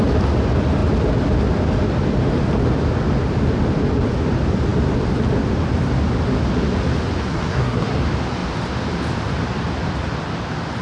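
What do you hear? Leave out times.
Steady rain and wind noise under a road bridge.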